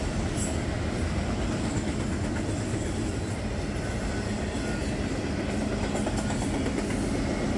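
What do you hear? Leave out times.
A Canadian National freight train's autorack and tank cars rolling past close by on steel wheels, a steady noise of the passing train.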